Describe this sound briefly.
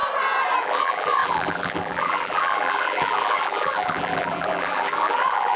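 A basketball crowd in a school gymnasium, many voices shouting and cheering at once, loud and unbroken.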